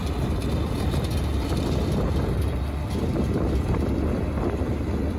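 Yanmar FX 32 D tractor's diesel engine running under load, driving a GEO SBb-145 stone burier whose rotor churns through the soil; a steady, dense rumble.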